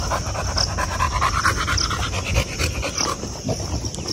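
A dog panting close by.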